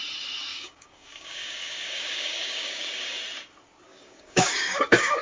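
A long hissing draw of breath and vapour through a Uwell Crown 3 vape tank's airflow, then a longer hissing breath out. Near the end, a few sharp coughs.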